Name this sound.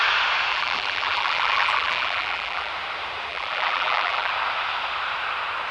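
jet engine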